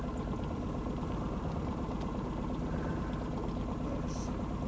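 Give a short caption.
Outboard motor idling steadily, faint.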